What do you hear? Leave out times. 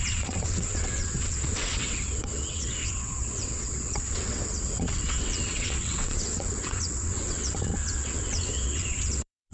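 Rural outdoor ambience: birds chirping and a steady, high-pitched insect drone, over a low rumble.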